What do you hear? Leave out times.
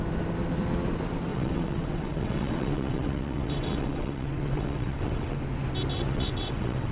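Kawasaki Z900's inline-four engine with an aftermarket performance exhaust running on the move under a heavy haze of wind and road noise.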